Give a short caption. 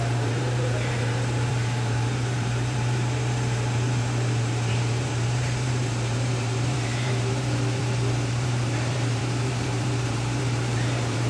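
Steady low hum and hiss of room ventilation, unchanging throughout.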